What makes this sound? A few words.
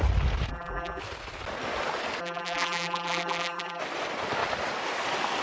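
wind and waves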